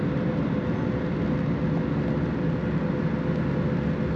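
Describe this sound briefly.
Airbus A319 cabin noise in climb after takeoff, heard at a window seat beside the wing: a steady rush of engine and airflow noise with a few faint steady tones running through it.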